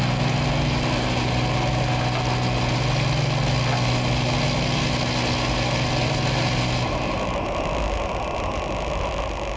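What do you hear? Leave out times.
Wind and road rush from a road bike riding fast on open tarmac.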